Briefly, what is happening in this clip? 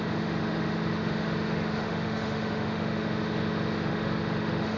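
Home oxygen concentrator running: its compressor gives a steady mechanical hum with a fast, even pulsing.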